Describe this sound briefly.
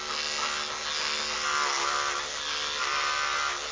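Corded electric dog-grooming clipper fitted with a number 7 finishing blade, running with a steady buzz as it cuts through an Airedale terrier's wiry coat in short flicking strokes.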